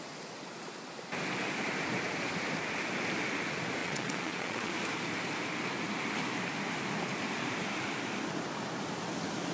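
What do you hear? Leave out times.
Swollen, muddy river in flood rushing and churning under a bridge: a steady, loud rush of water.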